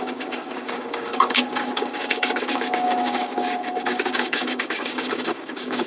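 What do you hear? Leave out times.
Sped-up workshop sounds from hand work: a quick, uneven patter of small clicks, taps and rustles.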